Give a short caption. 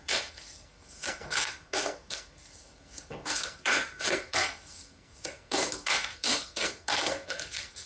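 A deck of tarot cards being shuffled by hand: short, sharp card slaps and flicks coming in quick clusters of a few strokes, with brief pauses between them.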